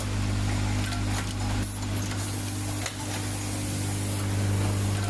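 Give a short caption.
Automatic wire cutting, stripping and crimping machine running: a steady machine hum under a hiss of compressed air, with frequent sharp clicks from its pneumatic actuators and crimping strokes.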